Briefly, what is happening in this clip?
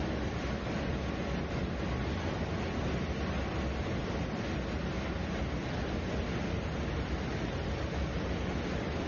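Steady low rumble of a ship's engine with a faint machinery hum, and wind blowing across the microphone.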